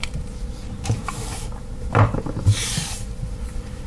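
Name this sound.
wire cutters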